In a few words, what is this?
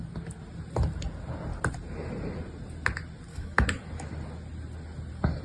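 dry soap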